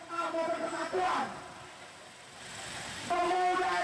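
An amplified voice singing long, held notes through a public-address loudspeaker. It is loud in the first second or so, drops away in the middle and comes back strongly a little over three seconds in.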